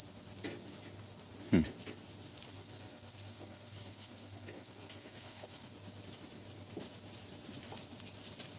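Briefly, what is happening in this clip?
Crickets trilling in a steady, high-pitched chorus.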